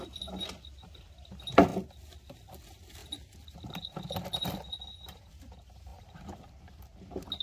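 Baby macaques scrambling over a plastic toy ride-on: scattered plastic taps and rattles with a sharp knock about one and a half seconds in, and a short squeak from a monkey near the end.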